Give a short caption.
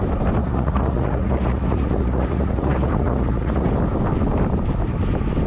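Steady wind rush buffeting the microphone of a camera on a road bike moving at about 23 mph.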